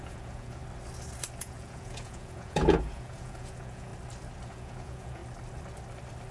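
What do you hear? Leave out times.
Lean ground beef sizzling steadily in a frying pan on the stove.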